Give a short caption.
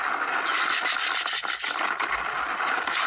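Scraping in several bursts.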